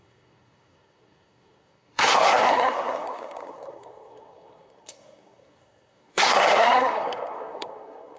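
Two shots from an H&K USP Fullsize 9mm pistol, about four seconds apart, each a sharp crack followed by a long echo that dies away over about three seconds. A faint click falls between them.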